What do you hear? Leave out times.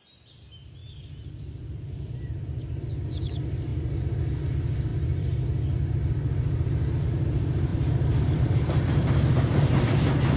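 HO-scale model diesel locomotives approaching.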